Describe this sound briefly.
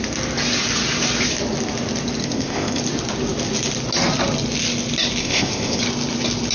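Egg fried rice sizzling in a nonstick frying pan while a spatula stirs and turns it.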